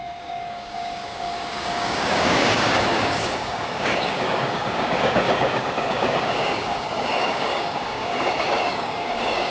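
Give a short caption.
Container freight train behind a JR Freight EF210 electric locomotive passing close by.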